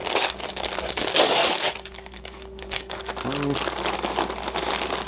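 Brown paper mailer envelope rustling and crinkling as it is pulled open and handled, in a run of uneven crackles, loudest about a second in.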